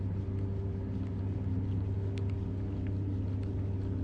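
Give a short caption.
A boat's engine running steadily: a deep, even hum with several overtones that holds the same pitch throughout.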